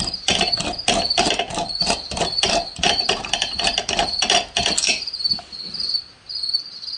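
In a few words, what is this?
screwdriver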